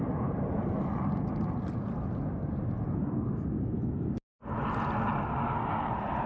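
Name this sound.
jet aircraft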